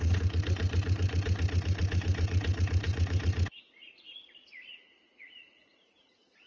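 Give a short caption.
Birds singing.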